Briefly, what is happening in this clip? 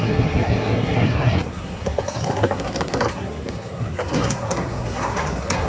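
Night outdoor ambience.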